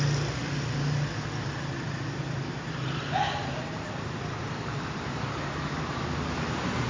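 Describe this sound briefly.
Motor vehicle engine running steadily under road and traffic noise as it rides through city streets.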